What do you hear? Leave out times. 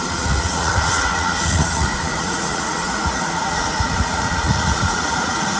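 Steam hissing steadily from a standing GWR 4575 class small prairie tank locomotive, No. 5553, with uneven low rumbles underneath.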